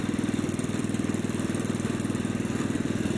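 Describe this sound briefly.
The 8-horsepower engine of a 1965 Wheel Horse 875 hydrostatic garden tractor running steadily.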